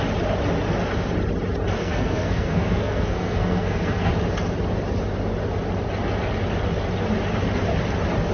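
Steady low rumble with a constant hum underneath, unchanging throughout.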